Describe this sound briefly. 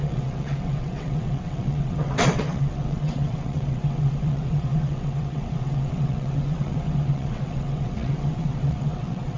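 Hand tool working metal on a tractor's split housing: one sharp knock.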